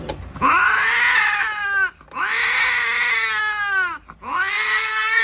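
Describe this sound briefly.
Female cat yowling during mating.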